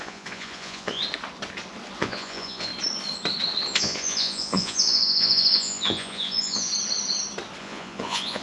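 Footsteps climbing wooden stairs, a knock at every tread about every half second. Over them a small songbird sings a run of high chirps and a buzzy trill in the middle.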